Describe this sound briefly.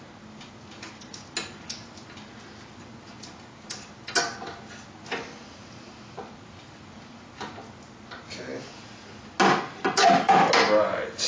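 Scattered clicks and knocks of hands twisting a wire nut onto black wires inside a light-fixture housing.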